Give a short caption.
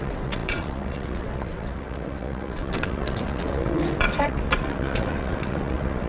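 Poker chips clicking and clattering irregularly at the table, over a low murmur of voices in the room.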